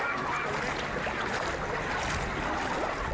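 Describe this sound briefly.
Sea water sloshing and splashing around people wading and children's inflatable water-walking balls, with many short distant shouts and squeals from children.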